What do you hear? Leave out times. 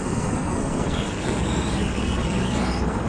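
Steady rush of wind buffeting a phone's microphone on an open vehicle moving along a busy road, mixed with the engine and tyre noise of the surrounding traffic.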